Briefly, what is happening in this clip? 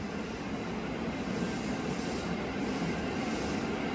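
Steady low rumble of a train at a station platform.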